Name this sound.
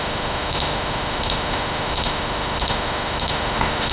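computer mouse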